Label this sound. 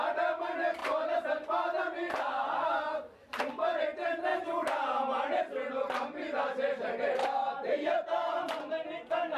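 group singing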